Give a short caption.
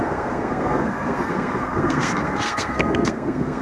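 Street traffic noise with wind on the microphone.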